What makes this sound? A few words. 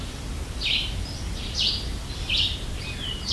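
bird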